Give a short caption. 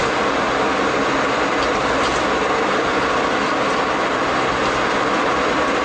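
Steady road and engine noise inside a car's cabin while driving.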